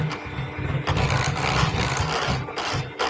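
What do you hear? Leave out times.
Electric hand mixer running, its beaters whipping boiled potatoes with milk, butter and sour cream into cream potatoes in a metal saucepan, with a steady motor hum and irregular clatter of the beaters against the pan.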